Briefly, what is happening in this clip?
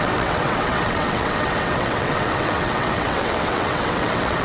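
Steady rushing hiss with a few faint, steady whining tones over it: the audio of an analog 5.8 GHz FPV video link from a Multiplex Easy Star in cruising flight.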